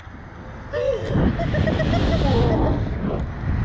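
Riders laughing on a slingshot ride. A burst of wavering laughter starts about a second in and lasts about two seconds, over a steady low rumble of wind on the microphone.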